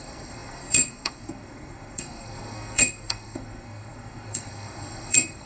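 Orion 150s pulse-arc micro TIG welder firing three weld pulses about two seconds apart, each a sharp snap preceded by a fainter click, as platinum filler wire is fused into the seam of a platinum ring to build it up.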